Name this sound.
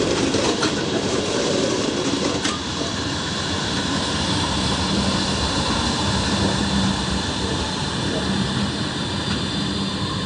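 train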